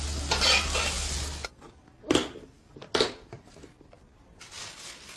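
Food sizzling in a wok with a metal spatula scraping through it, cutting off abruptly; then two sharp plastic clacks a little under a second apart as a food container's lid is snapped shut, and the sizzling comes back near the end.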